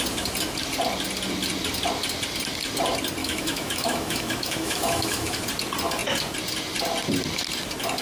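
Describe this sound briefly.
Antique clocks ticking in overlapping rhythms, among them a small Zappler clock with a mother-of-pearl case and a short, fast pendulum, its quick light ticking over the slower ticks of the other clocks.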